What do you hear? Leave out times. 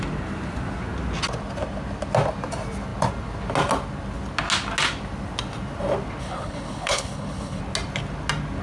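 Plastic clicks and knocks of a Simplus 3-in-1 blender's parts being handled: bowls and the blender jug lifted off, fitted onto the motor base and set down on a table.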